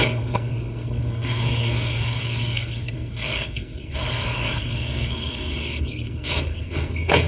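Aerosol brake cleaner hissing out through its straw in several spray bursts, cleaning a connecting-rod bearing shell. A single sharp knock comes near the end.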